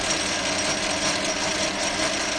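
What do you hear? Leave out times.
Small benchtop metal lathe running steadily, its motor and gears making a hum with several steady tones.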